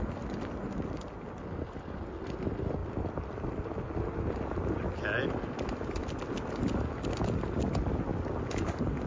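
Wind rushing over the microphone with a low rumble from a Ninebot self-balancing scooter's wheels rolling steadily over rough, cracked asphalt.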